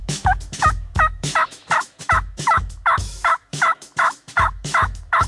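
Eastern wild turkey yelping in a steady run of about fourteen yelps, roughly three a second, over low thuds.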